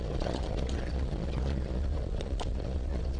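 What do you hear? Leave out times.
Jeep CJ7 driving on a rough dirt trail: a steady low engine and road rumble with wind buffeting the microphone, and scattered small knocks and rattles throughout.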